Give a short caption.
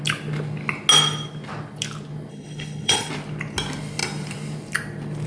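Metal spoon clinking against a ceramic soup bowl while eating.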